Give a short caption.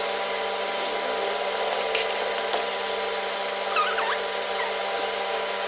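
A steady machine hum made of many even tones, like a small electric motor running, with a few light taps and scrapes over it.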